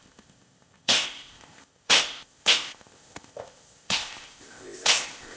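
Chalk line snapped against a drywall wall five times, each a sharp slap with a short fading tail, marking blue layout lines for wall panels.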